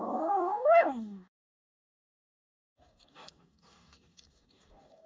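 A dog giving a long, wavering cry, its pitch rising and falling, ending with a sharp rise and a drop about one and a half seconds in. A short, fainter whine follows a few seconds later.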